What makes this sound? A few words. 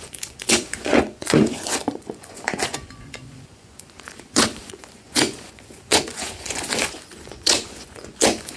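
slime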